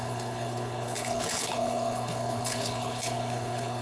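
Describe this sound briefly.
Singer 211 industrial sewing machine stitching through a quilted seat cover and foam in short runs.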